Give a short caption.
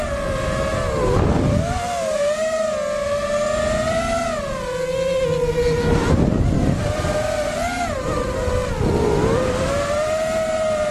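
Four brushless motors (Cobra 2204 2300 KV) of a 5-inch FPV racing quadcopter spinning 5-inch three-blade props, heard from the onboard camera: a steady whine whose pitch rises and falls with the throttle and briefly drops several times.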